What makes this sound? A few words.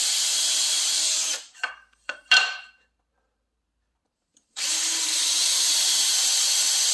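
power drill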